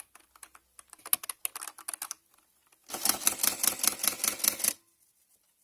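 Keys being typed: irregular single clicks at first, then a fast, dense run of keystrokes lasting about two seconds, stopping abruptly.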